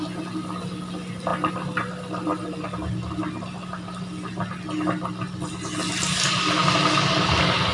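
Batter-coated banana fritters (pazham pori) sizzling as they deep-fry in hot oil, the sizzle growing louder and brighter about six seconds in. A few light clicks come near two seconds in.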